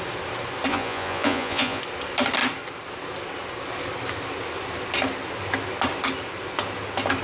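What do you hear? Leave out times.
Wooden spatula stirring and scraping a milky potato halwa around a non-stick kadai, with a handful of short knocks and scrapes against the pan over a steady low hum.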